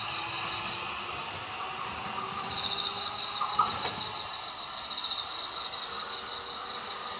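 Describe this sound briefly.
Insects chirping in steady pulsing trills.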